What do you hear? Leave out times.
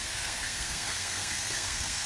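Steady hiss of a small waterfall splashing into a lake cove.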